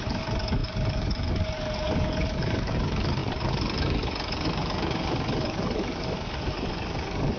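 John Deere 5210 tractor's three-cylinder diesel engine running steadily while its tyres churn and splash through deep water and mud. A thin steady whine over the engine fades out about three seconds in.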